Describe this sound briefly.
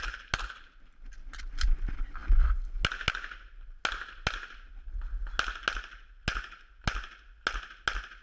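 Semi-automatic pistol fired in rapid USPSA-style strings: about two dozen sharp shots, mostly in quick pairs, with short pauses between groups.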